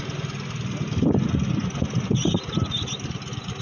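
Off-road buggy's engine running and revving unevenly under throttle as it drives over rough ground, the strongest rev about a second in.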